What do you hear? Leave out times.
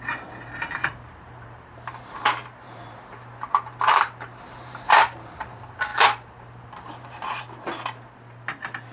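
Rusty steel boat-winch parts clanking and clinking as they are handled and set down on a cast-iron drill press table: a dozen or so separate metal knocks.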